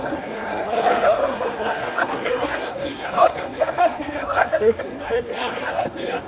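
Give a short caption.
Audience chatter: many voices talking over one another at once.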